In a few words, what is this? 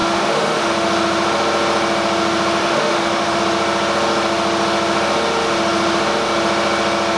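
machinery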